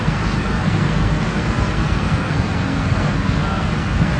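Steady low engine rumble from a running truck-mounted crane and city road traffic.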